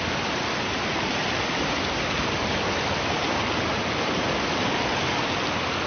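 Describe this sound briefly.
Whitewater rapids of a mountain stream rushing over rocks, a steady, unbroken sound of water.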